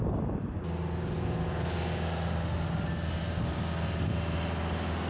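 Engines running with a steady low drone under a wide rushing hiss; the drone sets in about a second in.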